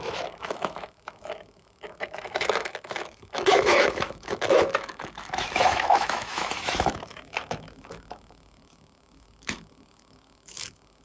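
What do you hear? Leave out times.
Hands working glossy slime and plastic piping bags.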